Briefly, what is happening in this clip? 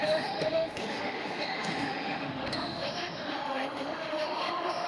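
Basketball being dribbled on a hardwood gym floor during a game, with players', coaches' and spectators' voices carrying through the echoing gym.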